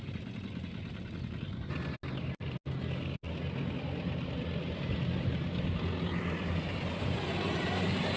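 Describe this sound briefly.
Kubota combine harvester's diesel engine running steadily as it cuts rice, a wavering high whine riding over the engine hum.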